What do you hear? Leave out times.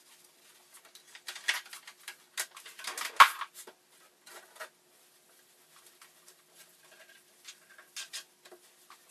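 Small items being handled and set down on a vanity table and in its drawer: scattered clicks, knocks and rustles.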